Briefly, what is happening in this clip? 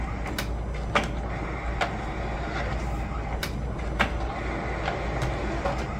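Epson FastFoto FF-680W sheet-fed photo scanner feeding a batch of photo prints through its rollers.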